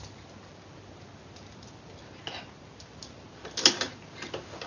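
Small clicks and taps of a bobbin being fitted into a sewing machine's bobbin area under the needle plate. Quiet at first, with a few faint clicks after about two and a half seconds, then a quick run of louder clicks near the end.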